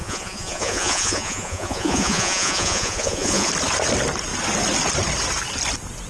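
Double-bladed kayak paddle dipping and swishing through river water, several strokes in a row, dying down to quieter water sounds about five and a half seconds in.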